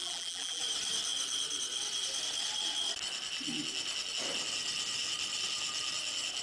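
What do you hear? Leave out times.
Metal chak-pur funnels being rasped with a rod to trickle coloured sand onto a Kalachakra sand mandala.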